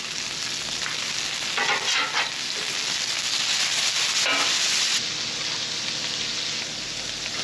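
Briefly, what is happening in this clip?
Beef smash burger patties sizzling steadily on a hot gas flat-top griddle.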